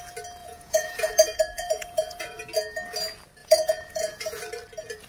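Bells on grazing cattle clanking irregularly, ringing the same couple of notes over and over, with a few sharp crunches of grass being torn by a calf as it grazes.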